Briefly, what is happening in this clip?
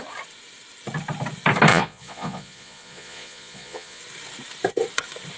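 Diced peppers, onions and garlic sizzling in hot fat in a stainless steel pot, stirred and scraped with a spatula, with small knocks against the pot.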